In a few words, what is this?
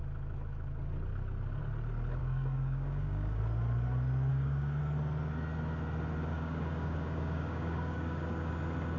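stump grinder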